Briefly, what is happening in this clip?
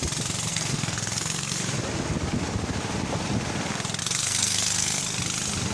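Small boat engine running steadily at speed, pushing a wooden river boat upstream, with a constant hiss of rushing water and wind over it.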